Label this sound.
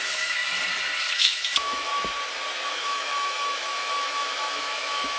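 hair dryer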